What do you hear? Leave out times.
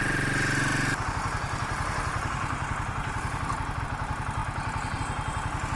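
Royal Enfield Himalayan 450's single-cylinder engine running on the move, with a steady fast pulsing beat.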